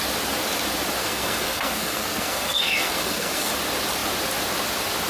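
Steady background hiss, with a single sharp click about two seconds in and a brief high, falling chirp a second later.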